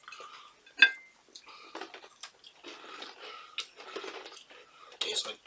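Chewing and crunching of crisp Chips Ahoy chocolate chip cookies, with one sharp click about half a second in.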